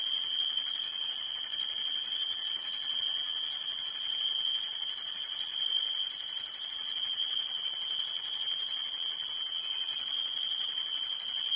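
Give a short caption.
Steady summer-night chorus of crickets and other insects: a continuous high-pitched shrill with a fainter, steady trill at a lower pitch beneath it.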